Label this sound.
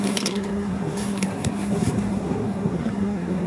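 fishing lure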